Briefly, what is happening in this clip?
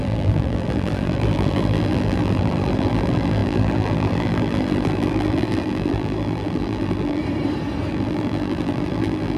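A freight train's autorack and tank cars rolling past at steady speed, with the continuous noise and clatter of steel wheels on rail.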